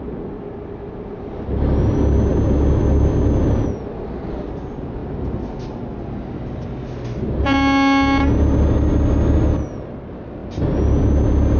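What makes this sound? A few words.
vehicle engine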